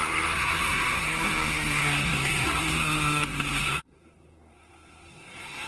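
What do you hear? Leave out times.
Yamaha WR250F single-cylinder four-stroke dirt-bike engine in a go-kart, heard loud onboard, its revs rising and falling repeatedly as it accelerates and slows through corners.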